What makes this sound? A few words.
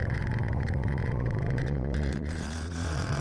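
motorcycle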